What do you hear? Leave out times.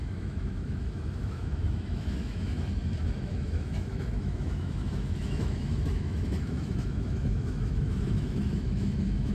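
Norfolk Southern freight train's boxcars and tank cars rolling past, a steady low rumble of steel wheels on the rails.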